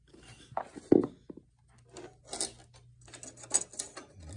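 Handling noise from a guitar amp speaker baffle board with grille cloth being lifted and tipped up off a plywood floor: scattered clicks, taps and scrapes. The loudest is a sharp knock about half a second in, and a rustling scrape swells near the end.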